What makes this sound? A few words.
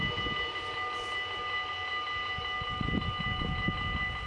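crossing bell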